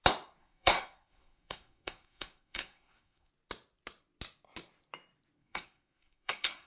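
Hand hammer striking steel flat bar laid over a hardy cutter on the anvil, cutting off short lugs. There are about a dozen sharp blows: the first two are the loudest, and the rest come in quick runs of three or four. A short rattle of metal follows near the end.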